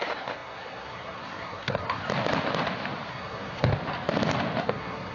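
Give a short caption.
Aerial fireworks display.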